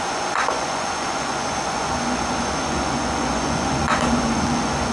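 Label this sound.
laptop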